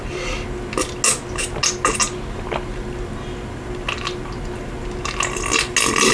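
A person drinking from a plastic cup: a few short, soft gulps and swallows, with a louder cluster of mouth and throat sounds near the end.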